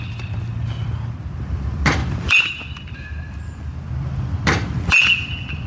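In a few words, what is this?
baseball bat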